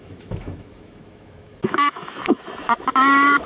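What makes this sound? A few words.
sound effect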